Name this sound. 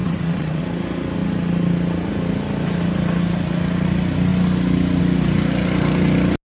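motor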